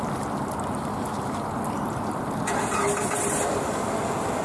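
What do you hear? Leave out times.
Jet airliner engines rumbling steadily.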